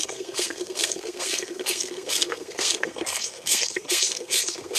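A calf sucking formula from a nipple bottle: quick, wet sucking and slurping strokes, about three a second.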